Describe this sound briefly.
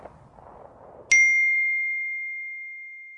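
An edited-in message-notification chime.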